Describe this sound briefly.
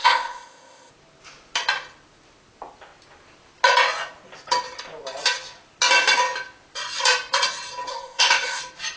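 A metal serving utensil clinking and scraping against a stainless steel sauté pan and a plate as meatballs are lifted out onto spaghetti.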